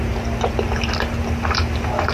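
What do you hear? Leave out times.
A person chewing a soft, sugar-dusted, cream-filled donut.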